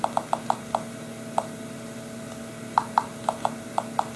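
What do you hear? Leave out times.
HTC Titan's Windows Phone keyboard key-press sounds.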